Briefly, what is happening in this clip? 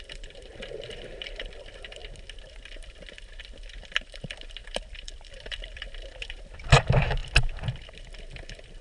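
Underwater ambience picked up by a camera in a waterproof housing: a steady muffled hiss and hum with scattered sharp clicks and crackles throughout.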